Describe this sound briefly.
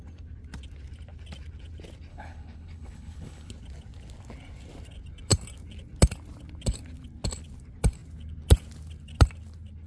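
A hand digging tool strikes hard ground about a dozen times in quick, irregular succession, with fainter scraping and clicks afterwards, over a steady low rumble. This is the digging out of a detector target.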